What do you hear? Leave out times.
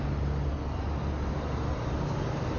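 Road traffic on a busy city avenue: a steady low rumble of vehicle engines running and passing, the engine hum rising and falling.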